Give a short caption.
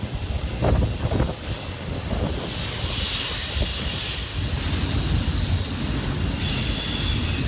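Freight train rolling through a rail yard: a steady low rumble from Norfolk Southern diesel locomotives and their cars, with faint high-pitched squeals that come and go.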